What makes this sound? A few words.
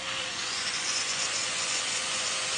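angle grinder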